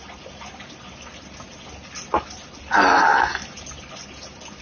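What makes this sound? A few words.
human exhale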